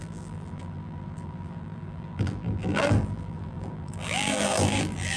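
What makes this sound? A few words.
rivet tool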